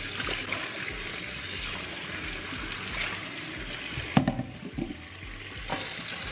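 Kitchen faucet running into a stainless steel sink while raw shrimp are rinsed under it. About two-thirds of the way through there is a sharp knock, then the water sound drops for a second or so before running again.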